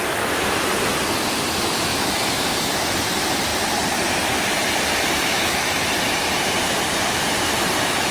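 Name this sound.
waterfall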